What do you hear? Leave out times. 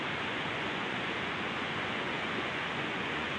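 Fast mountain stream rushing over rocks: a steady rush of white water.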